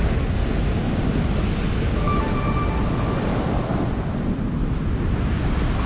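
Wind buffeting the microphone over the steady rush of rough surf breaking on the shore.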